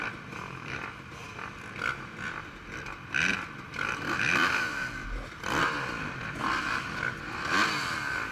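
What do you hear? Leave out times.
Several motocross bike engines idling and blipping their throttles together at a starting gate, their pitches rising and falling and overlapping.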